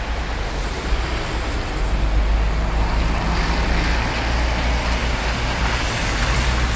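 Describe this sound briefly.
Road traffic on a wet street.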